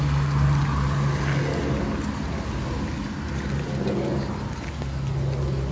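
A motor's steady low hum with a wash of outdoor noise, easing off in the middle and coming back, with a brief click near the end.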